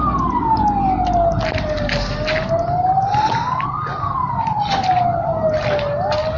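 Emergency siren wailing, one tone rising and falling in a slow cycle about every four seconds, with scattered sharp clicks over it.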